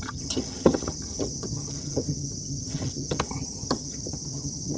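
Scattered light knocks and clicks of gear and limbs moving against a plastic fishing kayak, over a steady high-pitched insect drone.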